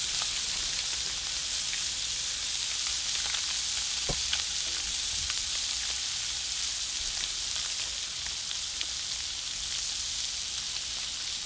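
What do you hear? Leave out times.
Blackened catfish fillets sizzling in butter in a hot cast-iron skillet over a propane burner, searing after being flipped. A steady frying hiss that slowly gets a little quieter, with a couple of faint clicks.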